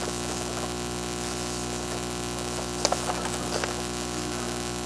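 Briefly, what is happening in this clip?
Steady mains hum.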